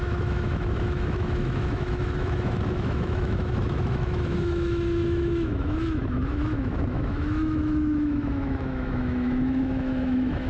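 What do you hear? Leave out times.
Superbike inline-four engine running hard on track, with heavy wind rush.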